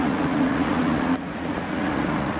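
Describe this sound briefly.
Heavy rain falling steadily on pavement and foliage, a dense even hiss.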